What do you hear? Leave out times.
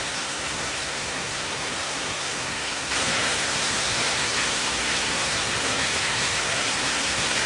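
Potem Falls, a 69-foot waterfall, making a steady rushing roar of falling water.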